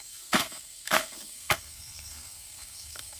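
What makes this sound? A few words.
knocking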